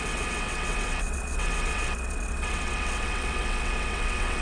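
Steady low electrical mains hum, with a faint steady high-pitched whine of several thin tones over it.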